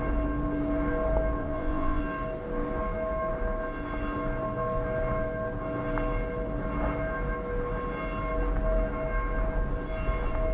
Franciscans chruch, Przemyśl, Poland - (74 BI) Bells on Christmas eve
Binaural recording of bells in the evening of first Christmas day.
Recorded with Soundman OKM on Sony PCM D100.